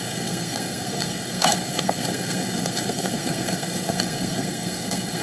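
Scattered small clicks and taps of fingers handling the plastic parts and ribbon cables inside an opened laptop. There is one sharper click a little under one and a half seconds in and another near the end, over a faint steady low hum.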